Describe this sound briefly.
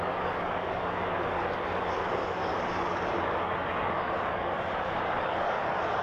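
Twin turboprop engines and propellers of an ATR 72-500 airliner during its landing rollout: a steady low propeller drone under a rushing hiss.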